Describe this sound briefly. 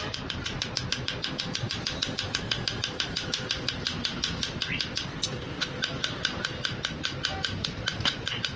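Small hammer tapping quickly and evenly on the metal pins of a wooden knife handle, peening the rivets over, with the knife resting on a steel anvil block.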